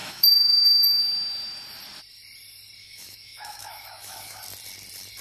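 A steady static hiss, as from a television showing no picture, cuts off and a small metal wind chime rings sharply with a few quick clinks, then fades away over about two seconds. Faint night ambience with soft chirping follows.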